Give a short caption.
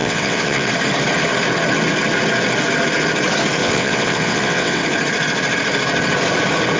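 Walk-behind floor grinding machine running steadily as it works a floor.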